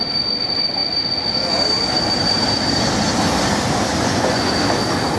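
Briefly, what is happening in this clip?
Pullman coaches rolling past along the platform with a steady rumble of wheels on rail.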